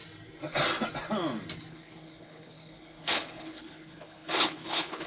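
Rummaging through a small workbench drawer: a scraping slide about a second in, a sharp knock a little past three seconds, and two more clatters near the end, over a steady electrical hum.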